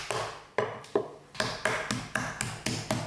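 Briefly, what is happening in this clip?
Metal-headed meat tenderizer mallet pounding a pork cutlet flat on a wooden cutting board.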